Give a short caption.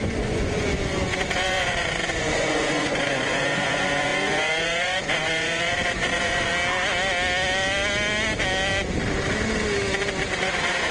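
Modena Engines 125 cc KZ two-stroke shifter kart engine heard from on board at racing speed.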